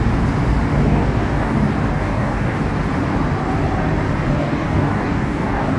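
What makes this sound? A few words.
ambient noise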